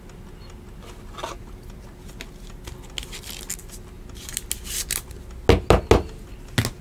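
Trading cards and clear plastic card holders being handled: faint rustling and sliding, then three sharp clicks in quick succession near the end and one more a moment later.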